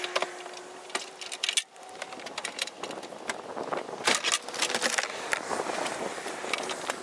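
Irregular clicks, knocks and rattles of a plastic sit-on-top kayak and its tie-down straps being handled and lifted off a pickup truck's tray, over a steady outdoor hiss.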